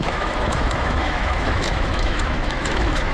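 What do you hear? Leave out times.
Electric mountain bike ridden over a rough trail: steady wind noise on the microphone over a constant rattle and clatter of tyres and bike parts over the ground.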